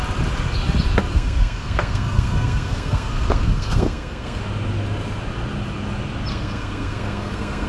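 A motor vehicle's engine running close by as a low rumble, with a few sharp knocks or rattles in the first half, settling into a steady low hum.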